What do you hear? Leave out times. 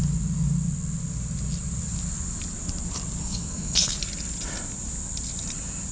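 Sewer drain jetter's engine running steadily with a low hum, under a steady high-pitched tone.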